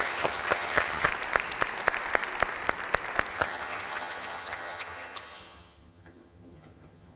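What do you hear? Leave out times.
Audience applauding after a cello and piano performance ends.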